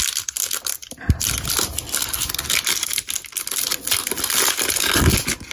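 Foil wrapper of a Topps Chrome Bundesliga trading-card pack being torn open and crinkled by hand: a dense run of small crackles and rustles, with a few louder tears.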